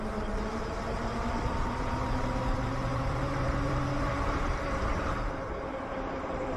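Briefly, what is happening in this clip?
Lyric Graffiti e-bike's electric motor whining, rising in pitch as the bike speeds up, holding.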